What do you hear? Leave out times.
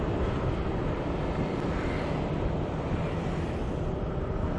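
Steady road traffic noise, continuous and fairly loud, with a heavy low rumble.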